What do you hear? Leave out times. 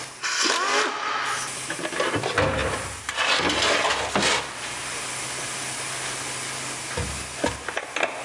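Metal knocks, clanks and scrapes as a 700R4 automatic transmission is tipped on a steel bench and its oil pan is unbolted and lifted off. There are stretches of steady rushing noise between the knocks.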